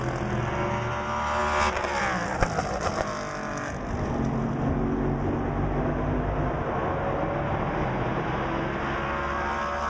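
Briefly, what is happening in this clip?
Endurance race cars lapping through a corner one after another, their engine notes rising and falling as each passes, over a continuous roar from cars elsewhere on the circuit.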